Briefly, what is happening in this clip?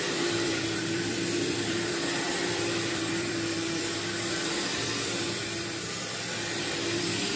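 Upright vacuum cleaner running over heavily soiled carpet, a steady motor hum under the hiss of its airflow.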